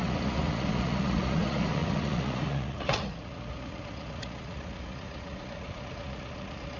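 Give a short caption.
Caterpillar 420E backhoe loader's four-cylinder diesel engine running steadily at raised revs.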